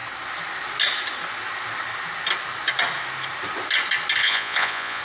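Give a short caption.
Wrenches clicking and clinking on the front lower control arm bolts as they are worked loose.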